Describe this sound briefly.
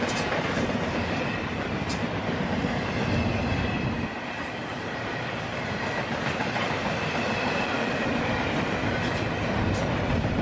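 Double-stack intermodal freight train rolling past close by.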